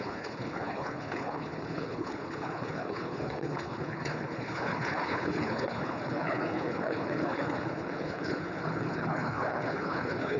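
Steady hissing and crackling from power cables burning on a utility pole, with a couple of sharp cracks about four seconds in.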